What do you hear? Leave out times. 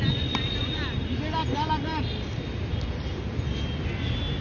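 Open-air ambience at a cricket ground.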